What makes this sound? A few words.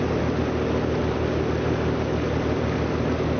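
chainsaw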